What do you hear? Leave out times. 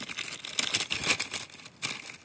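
Packaging being opened by hand: rustling, crinkling and tearing, with many small clicks and knocks at an uneven pace.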